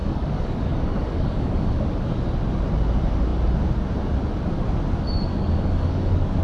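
Steady low rumble of waterside harbour ambience with a faint low hum under it, and one short high chirp about five seconds in.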